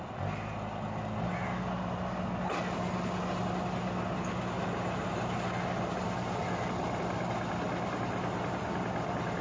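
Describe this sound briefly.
Kubota ARN698 combine harvester's diesel engine running steadily.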